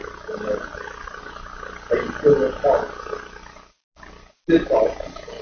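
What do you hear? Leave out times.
A man's voice, faint and muffled, speaking in low phrases: a spoken prayer picked up only weakly.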